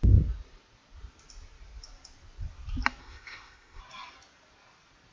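Computer mouse clicking a few times while selecting and dragging points, with a dull thump about a third of half a second in.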